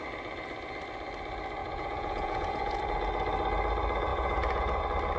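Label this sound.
RC truck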